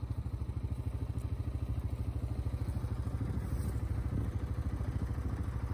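An engine idling steadily, a fast, even, low putter with no change in speed.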